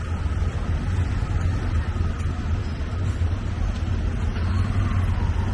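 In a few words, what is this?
traffic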